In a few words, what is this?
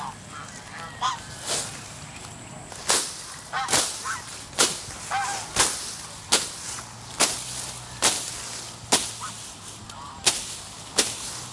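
sickle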